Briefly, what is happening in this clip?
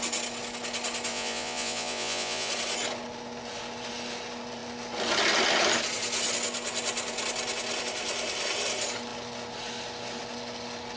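Drill press running with a steady motor hum while a twist drill bit cuts holes through steel angle iron.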